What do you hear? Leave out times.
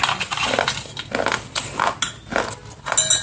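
Close-up biting and chewing of a hard, brittle stick.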